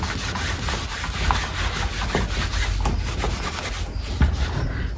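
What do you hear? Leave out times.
Small iron sliding and rubbing back and forth over cotton patchwork on a felt pressing mat, faint.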